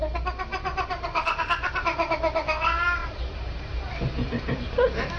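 Siamese cat yowling in one long call of about three seconds, broken into rapid stuttering pulses like a machine gun, rising in pitch and then dipping at the end. Fainter calls follow before the sound cuts off suddenly near the end.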